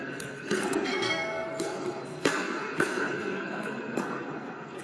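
Pickleball rally: paddles striking the plastic ball about six times, each a sharp pock echoing in a large indoor hall. A short bell-like ding sounds about a second in.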